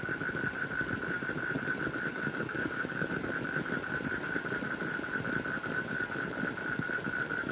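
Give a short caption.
Steady heavy rain.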